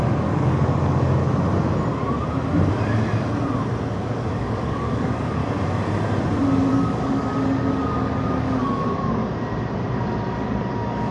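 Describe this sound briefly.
Heavy diesel engines running: a container forklift working with a container raised on its mast, and a container-carrying semi-truck pulling through.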